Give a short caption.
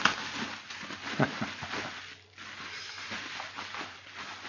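Plastic bubble wrap crinkling and rustling as it is handled and pulled off a toy car, with many sharp crackles throughout.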